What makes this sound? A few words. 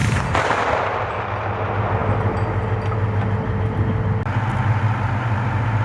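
autocannon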